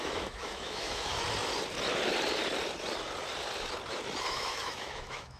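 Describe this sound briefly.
Cheap RC car driving on a gravel path: a rushing noise of small tyres on gravel and the drivetrain, swelling and fading several times as it speeds up and slows.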